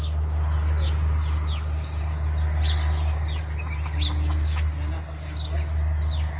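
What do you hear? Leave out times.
Small birds chirping in quick, repeated short calls, with an occasional chicken cluck, over a steady low rumble.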